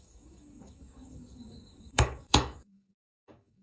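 Plastic model kit parts of a Gundam beam rifle being handled with a faint rustle, then two sharp plastic clicks about half a second apart as parts are pressed into place.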